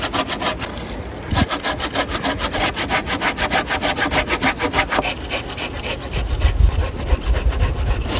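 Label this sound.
hand saw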